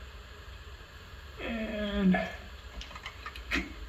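A few light metallic clicks late on as pliers work a drum-brake shoe hold-down spring and retainer into place on the backing plate of a 1979 VW Super Beetle.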